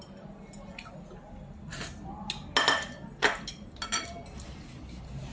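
A white ceramic bowl and chopsticks clinking: the bowl is set down on a glass tabletop and the chopsticks tap and scrape against it, a few sharp clinks about three seconds in.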